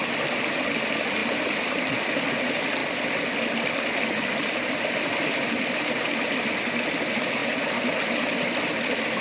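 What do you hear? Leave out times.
Shallow, rocky river flowing steadily over stones: a constant, even rush of water.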